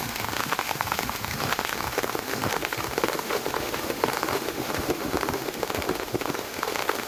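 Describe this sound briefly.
Heavy rain falling steadily, a dense patter of drops hitting surfaces.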